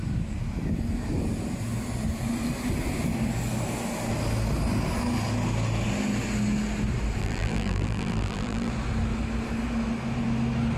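Diesel engine of a double-decker bus running close by, a steady low hum that is loudest in the middle, over the general noise of street traffic.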